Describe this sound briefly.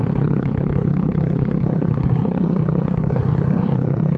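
Yamaha Lagenda 115fi's single-cylinder four-stroke engine running while riding.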